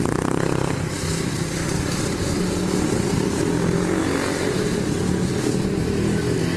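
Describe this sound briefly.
Speedway bike's single-cylinder engine running as the bike rides round the shale track, its note rising and falling a little with the revs.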